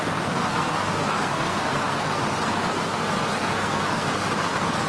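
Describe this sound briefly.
Fan running at a constant speed.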